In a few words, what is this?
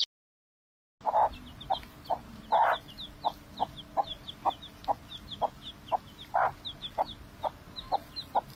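chicken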